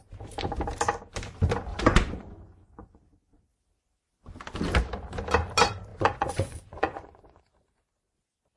Opening and Closing of a Fridge with wiggling glass bottles